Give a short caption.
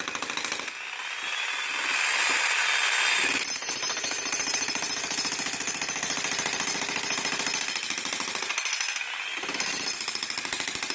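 A gas-powered cut-off saw cutting into a brick paver pool deck, its engine rising and falling in pitch.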